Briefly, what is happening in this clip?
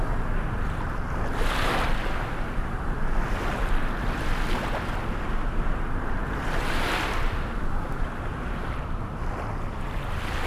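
Waves washing in.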